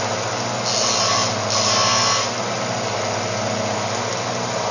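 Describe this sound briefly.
A small combination belt sander and grinder runs with a steady motor hum while a steel drill bit is touched to the grinder in short passes, giving six brief gritty grinding hisses in three pairs. The passes thin the flute at the bit's tip during sharpening.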